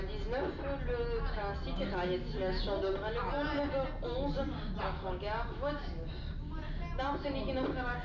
Brussels, Midi Station, a homeless person cant sleep here
Brussels, Midi Station, a homeless person can sleep here